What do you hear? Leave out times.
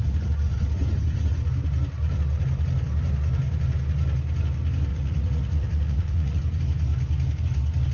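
1986 Chevrolet C10 pickup's engine idling steadily with a deep, even low rumble.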